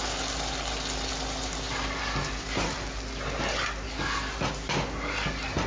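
Blended tomato gravy mixture sizzling in hot butter and oil in a pot, with a steel ladle scraping and knocking against the pot several times, loudest about five seconds in.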